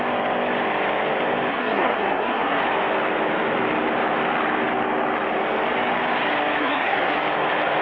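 Race car engine running at speed, a steady drone whose pitch steps up and down a few times.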